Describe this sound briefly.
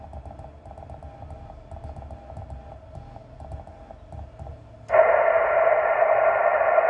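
Yaesu transceiver receiving Morse code on 40 metres: a faint, evenly keyed CW tone sits under low hiss.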